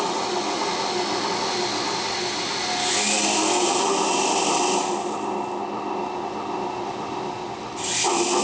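Motor-driven string-instrument sculpture running: a continuous buzzing, whirring drone with steady low tones. A hissing high layer drops out for about three seconds past the middle.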